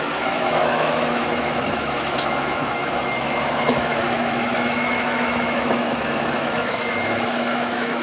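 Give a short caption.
Royal Commercial 18-inch upright vacuum cleaner running steadily on carpet.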